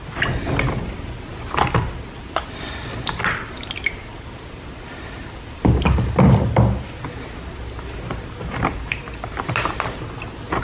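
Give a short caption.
Black plastic toy-car wheels being washed by hand in plastic tubs of water: scattered clicks and knocks of plastic on plastic.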